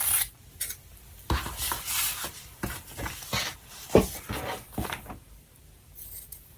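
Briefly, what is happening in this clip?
Scissors snipping cotton fabric to miter its corners: a few short, quiet cuts spread through, with light rustling of the fabric and paper being handled.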